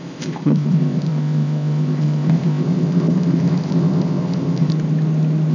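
Motorboat engine running steadily, a low hum that starts about half a second in and slowly grows louder.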